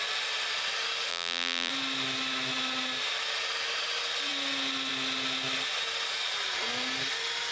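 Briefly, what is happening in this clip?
Ryobi hammer drill with a 3/16-inch masonry bit running continuously as it bores a hole into brick.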